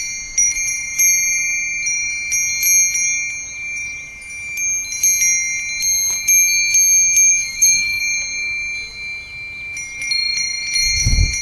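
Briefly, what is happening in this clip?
A set of Japanese wind chimes, including a Myochin fire-chopstick chime and Nambu cast-iron bells, ringing together in the breeze with clear, sustained high tones and frequent strikes.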